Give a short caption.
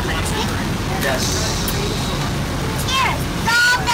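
Inside a moving bus: a steady, loud engine and road rumble, with indistinct voices now and then.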